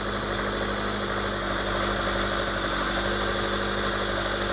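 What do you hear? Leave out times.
Opel Kadett C Coupé rally car's engine idling steadily.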